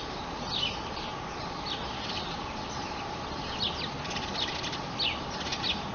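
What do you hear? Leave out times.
Small songbird chirping repeatedly.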